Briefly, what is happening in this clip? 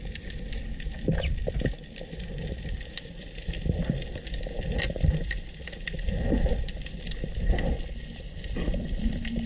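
Muffled water sloshing and bubbling.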